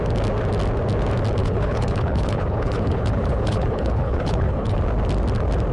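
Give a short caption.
Wind buffeting the microphone of a camera on a racing bicycle at speed, with a steady rumble of tyres over jointed concrete and many quick sharp clicks and rattles.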